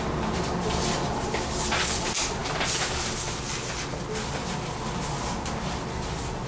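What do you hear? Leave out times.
Room tone with a steady low hum, broken by a few short clicks or knocks.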